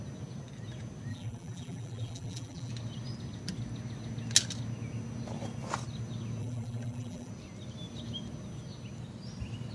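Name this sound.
outdoor ambience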